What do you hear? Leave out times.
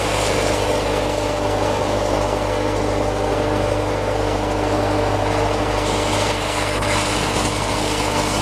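Libby Welding 10 kW diesel generator set starting up.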